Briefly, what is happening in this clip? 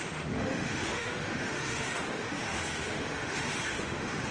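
Coal train hopper cars rolling past close by, their steel wheels clicking over the rail joints in a steady, even rhythm.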